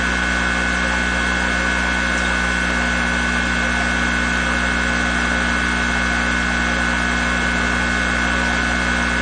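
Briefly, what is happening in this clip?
Steady electrical hum with a constant high-pitched whine, unchanging, with no other sound standing out.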